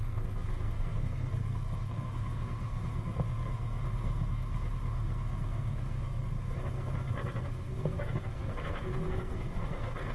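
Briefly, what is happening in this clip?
1931 Ford Model A-based speedster's four-cylinder engine running steadily as the car drives slowly, heard from aboard the open car.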